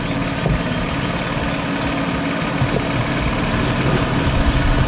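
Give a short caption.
150cc GY6 scooter's single-cylinder four-stroke engine idling steadily, its flooding carburetor float fault cured.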